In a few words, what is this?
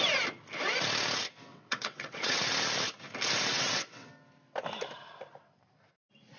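impact wrench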